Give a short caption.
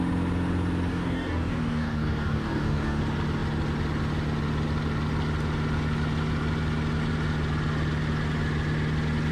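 Off-road 4x4 engines working in deep mud.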